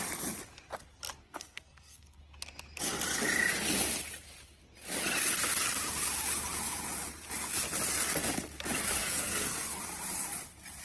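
Laegendary Grando 1:10 RC crawler driving in stop-start bursts through grass: its brushed electric motor and gears running, with the tires and body brushing and scraping through the grass. The battery is running low.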